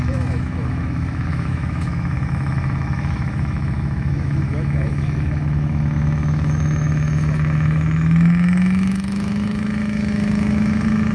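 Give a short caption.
Duramax turbo-diesel V8 in a Chevrolet Silverado pickup running under full load while pulling a sled.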